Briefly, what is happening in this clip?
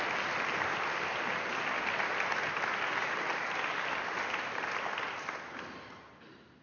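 Audience applauding steadily as the performers come on stage.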